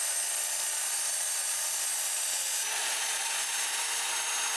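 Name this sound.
tile saw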